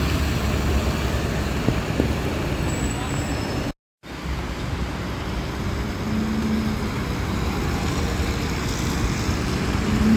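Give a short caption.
Diesel bus engines running at a bus stand, a double-decker and a single-decker moving off, with traffic noise.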